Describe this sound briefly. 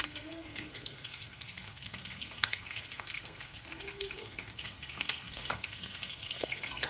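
A metal spoon scooping garlic yogurt from a ceramic bowl and dabbing it onto fried potatoes, giving a few light clicks and wet dabs over a steady faint hiss.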